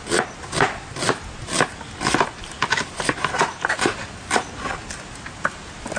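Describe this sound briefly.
Knife chopping onions on a cutting board.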